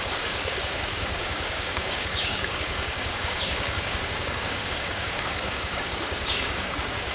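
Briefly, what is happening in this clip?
A steady, high-pitched trilling from insects.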